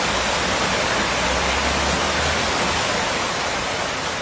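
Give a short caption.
Steady rain falling, an even hiss.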